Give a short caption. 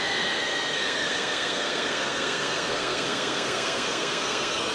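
Turbofan engines of a taxiing C-17 Globemaster III running, a loud high whine of several tones that slowly falls in pitch.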